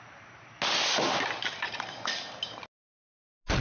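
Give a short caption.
Spray paint cans shot through with a 9mm pistol bursting.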